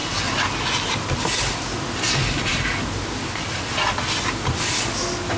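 Heavy 180 g/m² pages of a hardcover Leuchtturm1917 sketchbook being turned and brushed flat by hand: several soft, short paper swishes and rustles.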